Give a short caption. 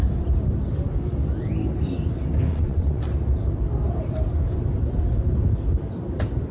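Small birds chirping, short high notes repeating throughout, over a steady low rumble, with a few sharp knocks.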